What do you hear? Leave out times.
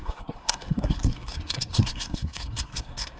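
Hand tools working spark plugs into an engine's plug wells: a spark plug socket and extension knock and click in the wells.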